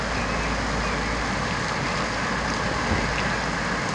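Hurricane winds of about 40 to 45 mph blowing steadily, with a low rumble of wind buffeting the microphone.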